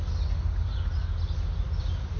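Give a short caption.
Birds chirping and calling in many short, scattered notes over a steady low rumble.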